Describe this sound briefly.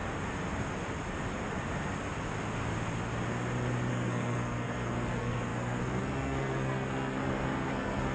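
Light aircraft in flight heard from a wing-mounted camera: a steady rush of airflow over the microphone with the drone of the piston engine and propeller underneath.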